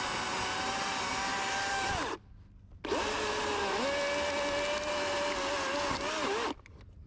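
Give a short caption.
Cordless DeWalt electric chainsaw cutting limbs off a felled tree in three runs. Each run starts with a rising whine as the chain spins up and cuts off abruptly when the trigger is released, with no idle between. The pitch wavers during the third run as the chain bites.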